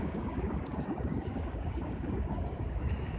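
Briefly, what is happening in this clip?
New York City subway train in the station.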